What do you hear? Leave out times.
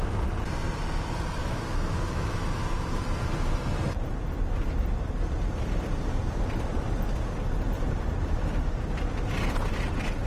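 Steady low rumble of a school bus driving on a gravel road, heard from inside the cab: engine and tyre noise on the gravel.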